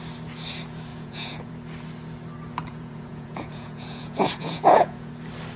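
A baby's soft breathing, then two short fussy whimpers about four and a half seconds in, and a loud wail starting right at the end as the baby begins to cry.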